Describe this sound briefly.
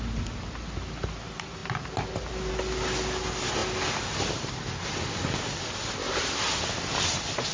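A few sharp handling clicks.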